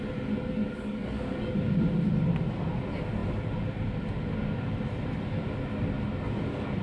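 Passenger train running over the tracks, heard from inside the carriage: a steady rumble with a faint steady hum above it.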